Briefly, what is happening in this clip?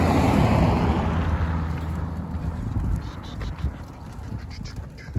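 A motor vehicle passing by.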